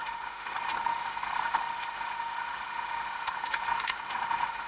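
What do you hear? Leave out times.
Sped-up sound of ironing fabric with a steam iron.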